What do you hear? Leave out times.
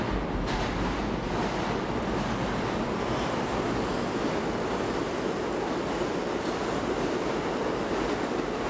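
New York City subway train running along the tracks through an underground station: steady, loud noise of steel wheels on rail.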